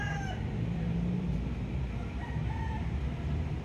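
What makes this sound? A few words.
animal call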